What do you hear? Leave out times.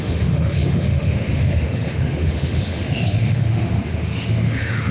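Outdoor ambience.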